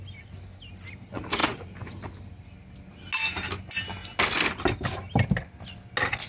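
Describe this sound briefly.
Hammer striking a five-in-one tool wedged up under a siding board to shear the nails holding it.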